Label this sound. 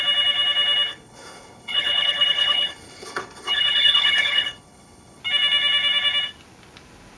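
faucet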